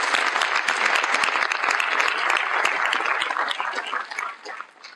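Audience applauding, dense claps that die away near the end.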